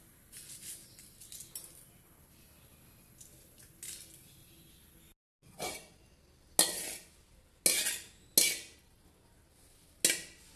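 A steel ladle clinking against a metal cooking pan, about six sharp knocks in the second half, each ringing briefly. Before them there are only a few faint clicks.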